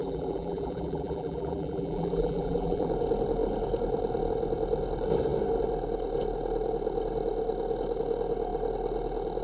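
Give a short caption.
Motorcycle engine running at steady revs under a steady rushing noise.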